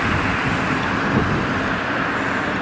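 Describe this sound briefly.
Chevrolet medium-duty fire truck approaching along a street with its engine running as a steady drone over the hiss of road traffic.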